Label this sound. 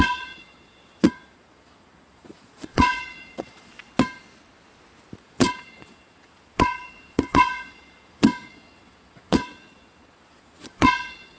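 ball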